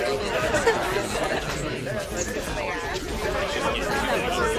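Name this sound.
voices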